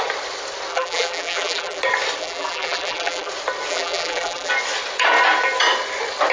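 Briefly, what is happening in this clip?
A wooden spatula stirs and scrapes thick chicken masala in a metal pot over a steady sizzle as the last of the liquid cooks off.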